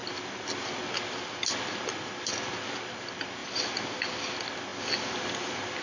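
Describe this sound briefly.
Raw spinach leaves being chewed: faint, scattered crisp clicks and crackles.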